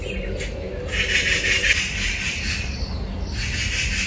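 High, rapid chirping calls from the surrounding trees and bamboo come in two spells: a longer one about a second in and a shorter one near the end. A steady low rumble runs underneath.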